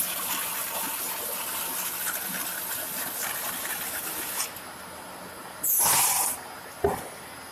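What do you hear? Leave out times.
Wood-flooring packing line machinery hissing in loud bursts of air.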